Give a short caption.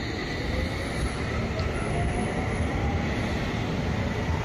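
London Underground S7 Stock train pulling out of the platform.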